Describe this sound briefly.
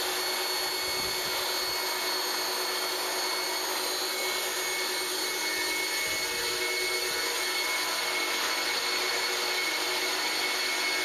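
Electric 450-size RC helicopter flying, its motor and rotors giving a steady high whine over a hiss.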